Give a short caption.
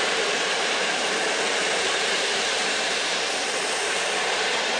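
Passenger coaches of an express train running past at speed.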